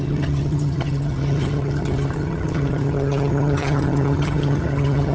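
An engine running steadily with a low, even hum, with a few sharp ticks over it.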